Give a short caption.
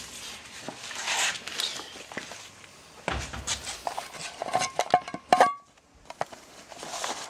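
Rusted-on rear brake drum of a 1974 VW Super Beetle being worked loose by wriggling the bolted-on wheel by hand: irregular metallic clunks and scrapes as the drum rocks on the axle.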